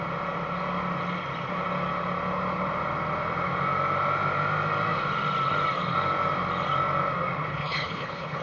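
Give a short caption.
Sodi RX250 rental kart engine heard from the onboard camera, its pitch rising and falling as the kart speeds up and slows through the corners.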